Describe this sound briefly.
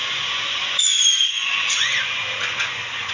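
Compound miter saw cutting an aluminium window profile.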